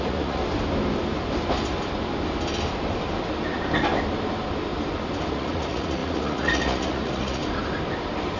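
Running sound inside a JR 115 series electric train, heard from the motor car KuMoHa 115-1015: a steady rumble of wheels on rail and motors, with a few scattered clicks.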